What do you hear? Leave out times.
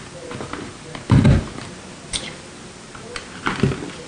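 Scattered light clicks and knocks of wooden frame sections and plastic corner wedges being handled and pressed into the corner grooves.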